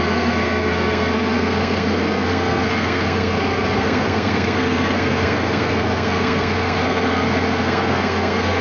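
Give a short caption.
Tractor engine running steadily under load, pulling a disc through plowed ground.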